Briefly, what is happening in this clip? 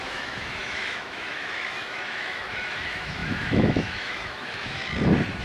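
Wind gusting on the microphone in irregular low bursts.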